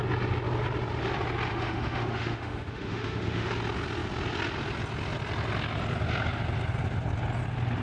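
Canadair CL-215 water bomber's twin piston radial engines and propellers droning steadily as it flies past.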